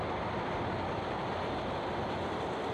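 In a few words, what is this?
train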